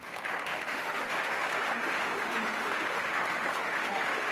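Audience applause, building in the first half second and then steady.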